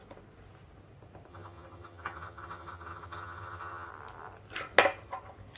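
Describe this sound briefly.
Hands handling a turntable plinth and its metal spiked foot.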